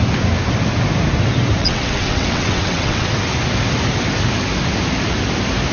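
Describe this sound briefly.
Steady rushing noise of traffic echoing through a road underpass.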